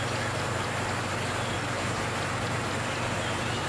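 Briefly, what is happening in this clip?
Steady hum and hiss of running aquarium equipment in a fishroom, such as a filter or air pump moving water, with a few faint short high chirps.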